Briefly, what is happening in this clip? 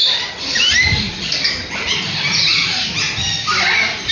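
Many high-pitched animal chirps and squeaks overlapping, some sliding upward.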